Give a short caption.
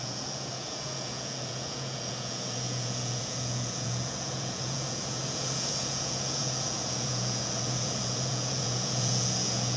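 Diesel engine of a loaded three-axle Mitsubishi truck pulling up a steep grade.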